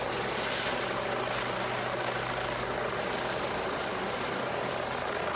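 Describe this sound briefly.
Eurocopter EC135 air ambulance helicopter flying low and coming in to land, its rotor and turbine noise loud and steady.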